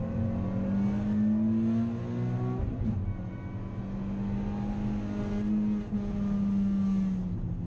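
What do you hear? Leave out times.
Nissan 370Z's 3.7-litre V6 engine, heard from inside the cabin at racing speed. Its pitch repeatedly climbs under acceleration and drops back with gear changes and braking.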